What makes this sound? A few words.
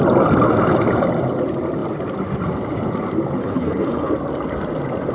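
underwater bubbles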